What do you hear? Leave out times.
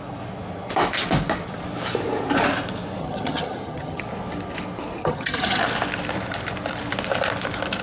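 Live giant mealworms (superworms) crawling over one another in a plastic tub: a crackling rustle with scattered small clicks.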